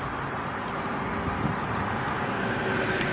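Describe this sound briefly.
Road traffic.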